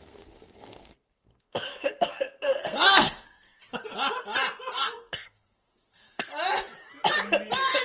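A person coughing in repeated fits over a first sip of fizzy soda, with laughter mixed in.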